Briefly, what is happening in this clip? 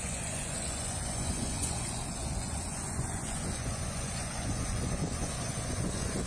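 John Deere 5310 tractor's three-cylinder diesel engine running steadily under load, powering a tractor-mounted Dashmesh combine harvester as it cuts and threshes paddy.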